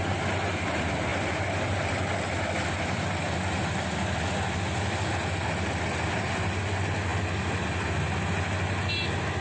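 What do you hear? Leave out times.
Rice combine harvester's diesel engine running steadily as the machine cuts and threshes rice, a constant low drone over a mechanical rush of noise.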